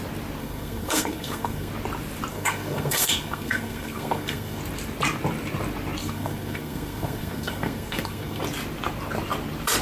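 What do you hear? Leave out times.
Close-up eating sounds.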